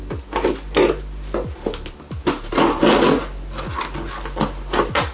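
Scissors slitting the packing tape on a cardboard shipping box, then hands tearing at the tape and cardboard flaps: irregular scraping and crackling strokes, busiest around the middle.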